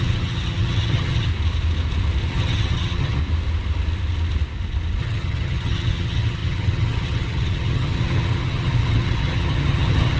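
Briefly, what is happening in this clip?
Ducati Multistrada motorcycle engine running steadily under way.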